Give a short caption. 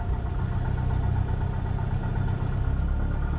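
Cessna 172's piston engine heard from inside the cabin, running at a low setting.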